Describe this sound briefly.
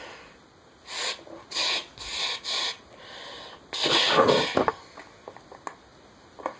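Paracord being handled and braided: a series of short rubbing, rustling swishes.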